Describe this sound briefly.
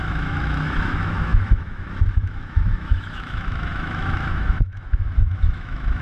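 Go-kart engine heard on board, revving up along the straights and dropping off into the corners, over and over, with a heavy low rumble underneath.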